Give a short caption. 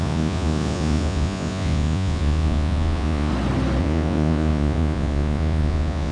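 Low, steady rumble of an Airbus A320-214's CFM56 turbofan engines after the flyover.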